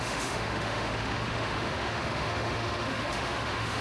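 Steady low hum with an even hiss of background room noise.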